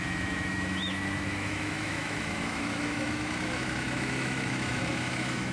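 Off-road vehicle engine running steadily close by, its pitch holding nearly constant.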